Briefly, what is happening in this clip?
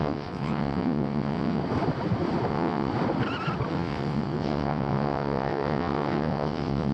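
Wind rushing over the camera microphone of a paraglider in flight.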